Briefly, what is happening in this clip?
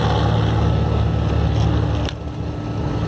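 Cessna 172 Skyhawk's engine and propeller at takeoff power, loud and steady.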